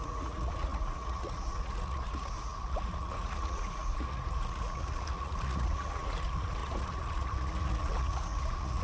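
Kayak moving over the water, with water splashing along the hull and wind rumbling on the microphone. Behind it runs the unbroken, steady drone of a cicada chorus.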